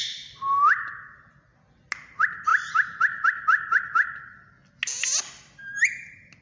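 Indian ringneck parakeet whistling and calling. Sharp calls and rising whistles are broken by a quick run of about eight short rising whistled notes in the middle.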